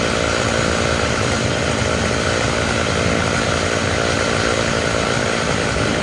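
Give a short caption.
Chainsaw running steadily at an even pitch.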